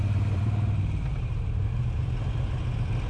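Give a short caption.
2021 Moto Guzzi V7 850's air-cooled transverse V-twin through Mistral short aftermarket silencers, running on the road.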